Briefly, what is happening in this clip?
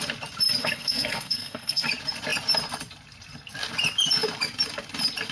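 Hand-cranked fruit crusher grinding apples and grapes, its mechanism squeaking in quick runs of high squeaks over a rough crunching.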